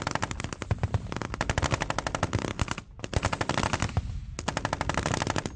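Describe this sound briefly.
Several automatic weapons firing long, overlapping bursts.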